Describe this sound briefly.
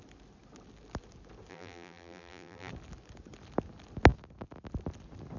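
Snow-plow truck running while its blade pushes snow, heard from inside the cab as a steady low rumble.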